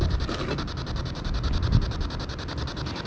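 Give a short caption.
Spirit box sweeping through radio stations and played through an external speaker: a steady hiss of static chopped into rapid, even pulses, with no clear voice fragments.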